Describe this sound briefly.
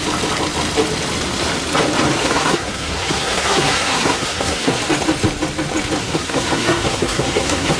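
Excavator diesel engine running under work at a sand-and-rock face, with loose stones clattering down the slope.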